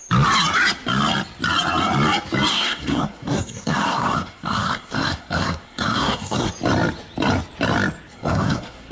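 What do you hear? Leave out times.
A run of animal calls.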